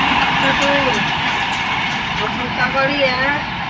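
Rolling noise of an express train's coaches fading steadily as the train speeds away, with people's voices over it.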